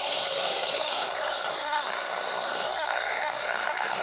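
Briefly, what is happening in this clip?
Battery-powered electric tea-harvesting machine running steadily as it cuts through tea bushes. It makes a mechanical whine with several steady tones, one of which wavers slightly in pitch.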